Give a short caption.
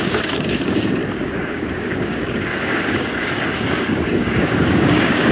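Downhill racing skis running at high speed on the snow course: a steady, loud rushing scrape of the bases and edges.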